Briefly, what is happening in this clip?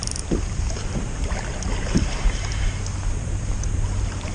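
Steady low wind rumble on the microphone, with water lapping against a kayak hull and a few faint clicks.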